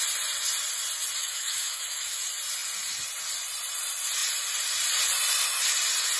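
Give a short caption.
Steam hissing steadily from the open cylinder drain cocks of GWR Castle class 4-6-0 locomotive 5043 Earl of Mount Edgcumbe.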